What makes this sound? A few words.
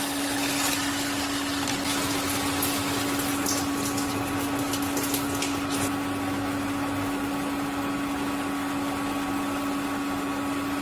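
vegetable peeler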